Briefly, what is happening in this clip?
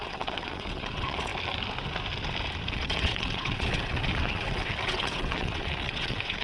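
Mountain bike rolling fast down a rough dirt singletrack: a continuous crunching of tyres over gravel and stones with small rattles and clicks from the bike, over a low rumble.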